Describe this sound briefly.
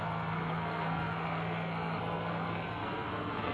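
An engine running steadily, like a motor vehicle, with a steady hiss of noise over it.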